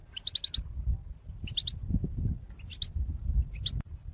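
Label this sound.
goldfinch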